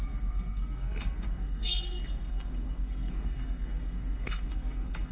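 A steady low rumble in the background, with a few faint clicks and ticks of the steel leader wire and crimp being handled, and a brief high squeak about two seconds in.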